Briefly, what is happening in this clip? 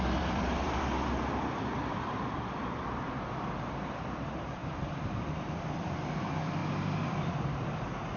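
Single-deck service bus engine running as the bus drives past and turns through a junction.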